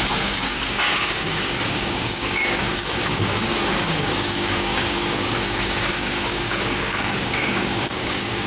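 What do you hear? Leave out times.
Automatic insulin syringe barrel and needle assembly machine running: a steady mechanical hum and clatter.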